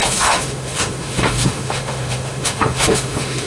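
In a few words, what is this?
book pages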